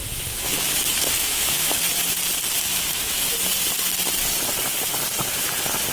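Spicy fish-bone broth boiling hard in an iron wok: a dense hiss of many small bubbling pops, which takes over from a low rumble of the wood fire under the wok about half a second in.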